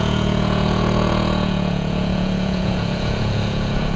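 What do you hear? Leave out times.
Suzuki Burgman maxi-scooter engine running under way.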